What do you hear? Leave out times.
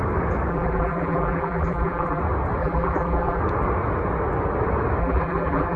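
Steady rumbling background noise, heaviest in the low end, with no distinct events.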